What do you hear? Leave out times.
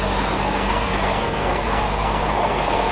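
A 4x4 driving over snow, heard from outside on the roof: wind rushes over the microphone, with the vehicle's engine running steadily underneath.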